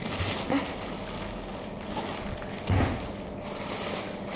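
Clear polythene wrapper rustling and crinkling as it is handled, with one sharp thump about three seconds in.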